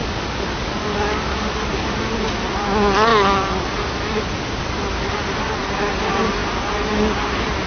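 Buckfast honeybees buzzing in flight around a hive entrance. One buzz grows louder about three seconds in and wavers in pitch as a bee passes close.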